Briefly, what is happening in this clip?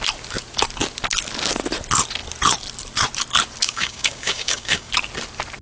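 Close-miked chewing of crispy fried chicken wings: many short, sharp crunches at an uneven pace, with softer chewing in between.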